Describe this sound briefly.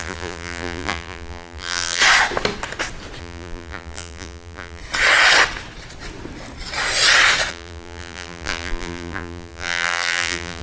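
Folding knife blade slicing through a sheet of paper as a sharpness test.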